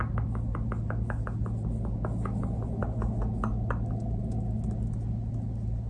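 Fingernails tapping quickly on a plastic squeeze tube, about five light taps a second, stopping about four seconds in. A steady low hum of background noise runs underneath.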